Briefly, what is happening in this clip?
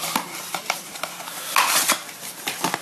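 Cardboard blaster box of baseball card packs being opened by hand: irregular rustling, scraping and light knocks of cardboard.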